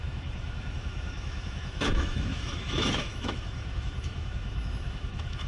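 Motorcycle engine idling low in slow traffic, with a sharp knock about one and a half seconds in and a second, softer knock about a second later.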